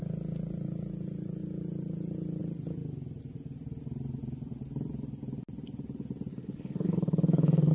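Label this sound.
engine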